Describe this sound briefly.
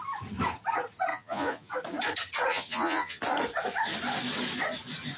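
A litter of American bully puppies whimpering and yipping in many short, overlapping high calls.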